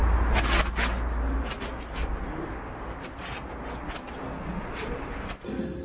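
Footsteps on pavement with handheld rustle over a low street rumble. Near the end it cuts to a quieter room with a steady hum.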